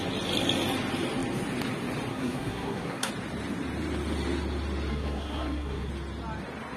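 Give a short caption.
Talking voices over a steady background.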